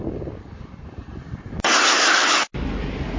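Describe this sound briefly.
Container freight wagons rolling past.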